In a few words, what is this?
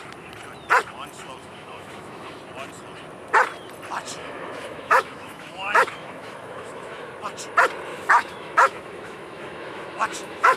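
dog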